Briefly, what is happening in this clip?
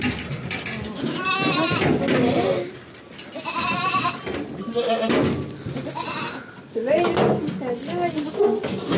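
A herd of goats bleating in a pen, many wavering calls overlapping, with sharp knocks among them.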